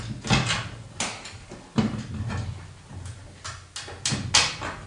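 Irregular metallic knocks and clatters, about two a second, of hand work in a truck's engine bay while a radiator and its transmission cooler lines are fitted.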